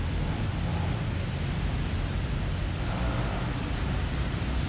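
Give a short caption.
Steady street traffic: the engine rumble and tyre noise of passing vehicles on a wet road.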